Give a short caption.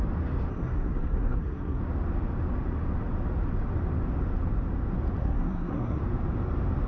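Car driving, heard from inside the cabin: a steady low rumble of engine and tyres on the road, with a few faint clicks.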